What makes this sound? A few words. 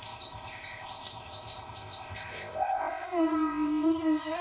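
train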